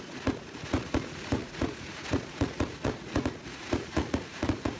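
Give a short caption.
Fireworks display.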